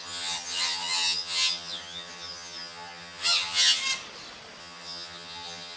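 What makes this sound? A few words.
parrot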